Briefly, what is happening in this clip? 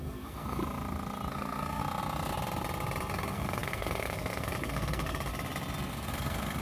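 Road and engine noise of a moving car heard from inside the cabin, driving in traffic behind a truck with motorcycles around it: a steady low rumble.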